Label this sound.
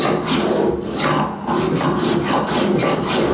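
hand plane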